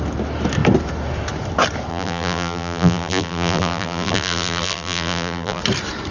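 A car door opening and someone getting into the seat: a string of knocks and clicks with keys jangling, the loudest knock about half a second in.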